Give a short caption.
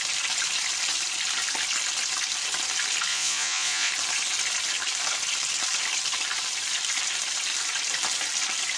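Coated chicken breast strips sizzling and crackling as they deep-fry in hot oil in a pan.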